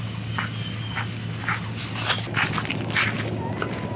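Footsteps of a person walking on grassy ground, about six steps, getting louder, with the three loudest in the second half as the feet pass close by. A faint steady low hum runs underneath.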